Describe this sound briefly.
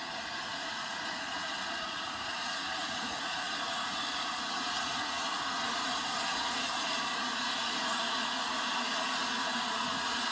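Standing steam locomotive Flying Scotsman, an LNER A3 Pacific, hissing steam steadily, growing slowly louder.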